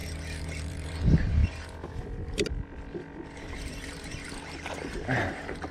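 Spinning reel being cranked while playing a hooked fish, over a steady low hum, with a dull thump about one and a half seconds in and a sharp click a little later.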